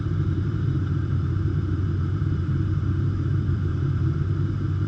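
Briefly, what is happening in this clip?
Cessna 208 Caravan's single Pratt & Whitney PT6A turboprop engine and propeller, heard inside the cockpit as a steady low drone with fainter steady higher tones above it.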